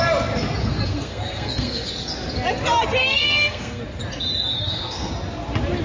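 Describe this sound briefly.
Basketballs bouncing on a hardwood gym floor in a large gym, mixed with people's voices and occasional shouts.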